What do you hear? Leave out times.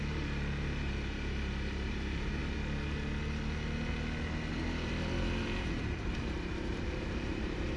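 Honda CRF250L's single-cylinder engine running as the motorcycle rides a dirt track, its pitch rising and falling with the throttle.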